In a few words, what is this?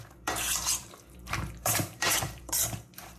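spoon and bowl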